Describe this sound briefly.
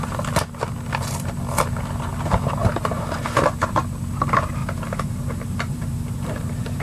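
Scattered clicks, taps and crinkles from a Pokémon card box being handled and opened, over a steady low hum.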